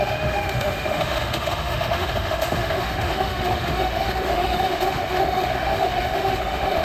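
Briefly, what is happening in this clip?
Countertop blender running at high speed, blending watermelon into juice.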